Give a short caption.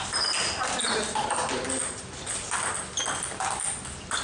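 Table tennis rally: a NEXY plastic table tennis ball clicking off paddles and bouncing on the table, many sharp ticks in quick, irregular succession with a short high ring.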